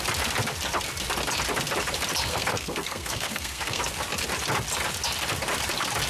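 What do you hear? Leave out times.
Heavy wind-driven rain and hail drumming on a car's roof and windows, heard from inside the car: a dense, steady patter of many small hits.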